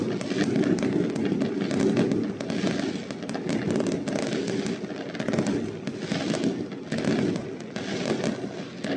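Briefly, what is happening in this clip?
Fireworks going off at close range: a dense, continuous crackle of rapid bangs and pops as shells launch and burst, without a break.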